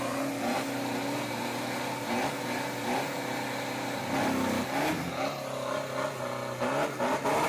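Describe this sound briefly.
A pickup truck engine idles steadily.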